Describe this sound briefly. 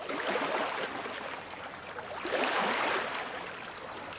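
Water washing in slow swells, like small waves lapping.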